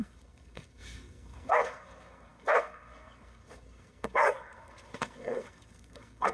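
A dog barking in short single barks, about five loud ones spaced a second or two apart, with a few fainter yips about half a second in.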